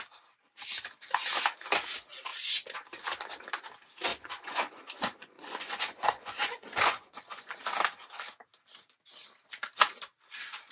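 Paper liner being peeled off a strip of double-sided adhesive, then the glossy photo-paper wrapper and the chip bag inside it rustling and crinkling as the top is folded over and pressed down. Short, irregular rasps and crinkles throughout.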